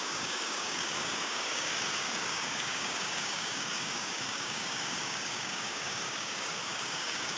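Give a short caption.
Small waterfall pouring over rocks into a stream pool.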